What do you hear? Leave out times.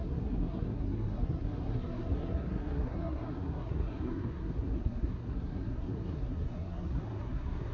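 Air ambulance helicopter flying away.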